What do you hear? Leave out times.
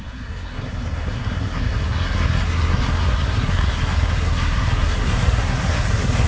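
BMW R1200GS Adventure's boxer-twin engine running under way.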